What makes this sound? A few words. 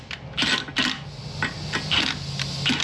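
impact wrench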